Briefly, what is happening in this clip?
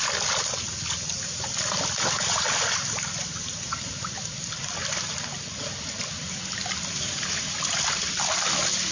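Monkeys splashing in shallow muddy water, in three spells of splashing.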